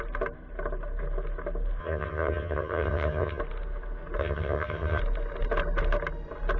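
Handling noise from an action camera mounted low on a bike rolling slowly over a rough, leaf-covered trail: a steady rumble with frequent knocks and rattles from bumps.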